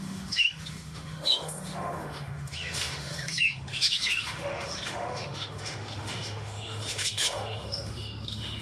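Pet budgerigars chirping and chattering in a wire cage as they are fed, many short high calls. Two sharp knocks come about a second and a second in, over a steady low hum.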